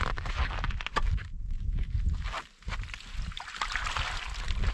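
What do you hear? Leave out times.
Crunching and knocking of broken ice and slush as a collapsible mesh fish trap is hooked up through a hole in the ice with a pole and hauled out onto the ice.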